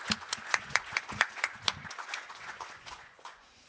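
Audience applauding, the clapping thinning out and fading away near the end.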